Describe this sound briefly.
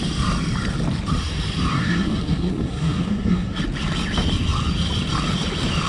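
Wind buffeting the microphone over water sloshing against a kayak hull.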